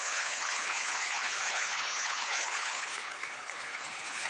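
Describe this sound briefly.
Congregation applauding at length in a church.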